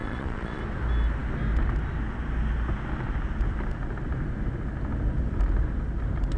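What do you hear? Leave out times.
Steady rolling noise inside a Quest velomobile's enclosed shell, riding on a wet road in the rain, with a deep rumble.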